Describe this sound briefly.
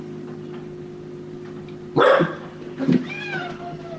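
Akita puppy barking at a cat: three sharp barks and a softer one.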